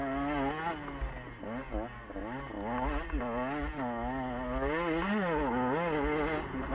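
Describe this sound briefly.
KTM 125 two-stroke enduro motorcycle engine heard from on board, revving up and down again and again as the rider works the throttle and gears.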